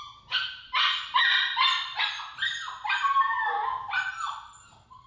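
F1 Goldendoodle puppy crying in its crate on its first night of crate training: a rapid run of high-pitched yelps and whines, about two a second, most falling in pitch. They are loudest in the middle and weaken near the end.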